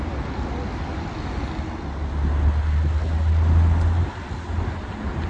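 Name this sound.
traffic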